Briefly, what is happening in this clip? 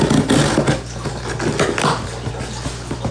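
Cardboard shipping box being cut open with scissors and its flaps pulled and handled: irregular scrapes, rustles and clicks.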